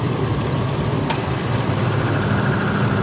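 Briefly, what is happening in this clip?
2002 Ford Ranger engine idling steadily with the air conditioning on during an AC recharge.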